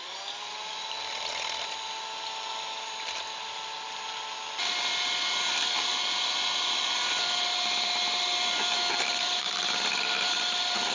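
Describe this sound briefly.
Philips electric hand mixer whipping egg whites toward stiff peaks.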